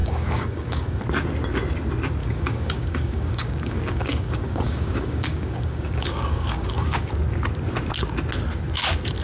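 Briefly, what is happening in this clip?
Close-up chewing and crunching of a crispy breaded fried food, with irregular crackling crunches, some much louder than others, over a steady low hum.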